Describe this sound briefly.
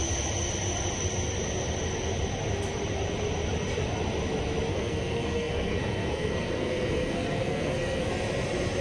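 E7 series Shinkansen pulling out and accelerating past, its traction motor whine climbing steadily in pitch as it gathers speed, over the rumble of the wheels on the rails.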